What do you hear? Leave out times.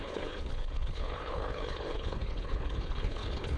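Engine of a paramotor with a small ducted fan, running in flight, its pitch repeatedly rising and falling. It is higher-pitched than a conventional paramotor because the fan turns at higher revolutions.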